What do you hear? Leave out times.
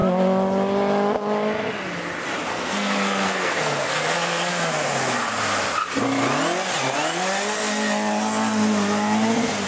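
Rally car engines revving hard and changing gear, pitch climbing and dropping again and again as the cars drive the stage.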